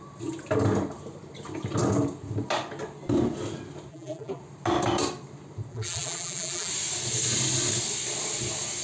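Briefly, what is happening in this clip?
A few sharp knocks and clatters.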